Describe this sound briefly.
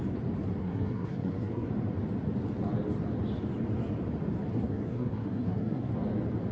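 Steady low rumble of room tone with no distinct events.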